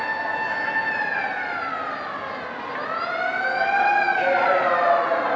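An emergency vehicle's siren wailing: a held tone that slides down, climbs again about halfway through, and starts to fall once more near the end.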